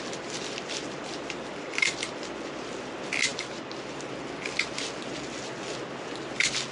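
Scissors snipping through a thick pad of fibrous filter media, five sharp snips spaced a second or two apart, over a steady background hiss. A couple of duller rustles come near the end.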